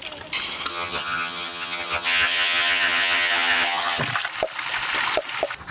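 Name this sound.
sizzling food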